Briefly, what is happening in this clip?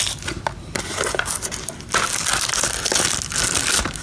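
Clear cellophane wrapper being torn and peeled off a small cardboard trading-card box, crinkling and crackling in uneven spurts.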